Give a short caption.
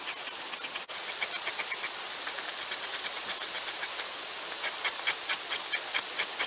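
Steady rushing of a creek, over which a two-handed blade scrapes down a lye-swollen deer hide on a wooden beam again and again, slipping the hair off.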